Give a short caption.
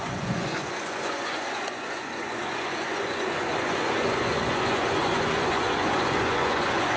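KiHa 110 diesel railcar standing at the platform with its engine idling, a steady hum.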